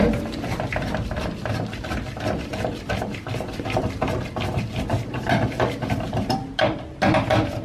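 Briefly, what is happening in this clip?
Screwdriver unscrewing the four screws of a desktop PC's CPU cooler heatsink: irregular clicks and metal clinks as the screws turn and the tool knocks against the cooler and steel case.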